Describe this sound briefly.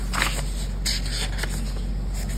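A paper book page being turned by hand: a soft paper rustle early on.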